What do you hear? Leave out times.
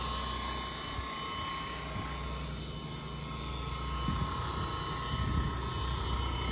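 Milwaukee M18 cordless brushless dual-action polisher running with a cutting pad on car paint.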